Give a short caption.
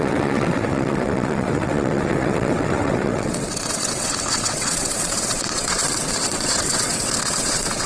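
Optimus Nova multi-fuel pressure stove burner running with a steady rushing hiss, its fuel now vaporising to give a blue flame.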